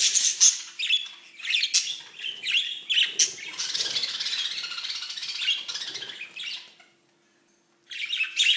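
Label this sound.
budgerigar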